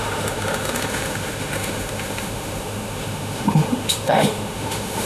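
Hot water poured from an electric kettle into a ceramic cup, a thin steady stream of water. About three and a half seconds in, a few sharp knocks and one louder clunk of hard objects.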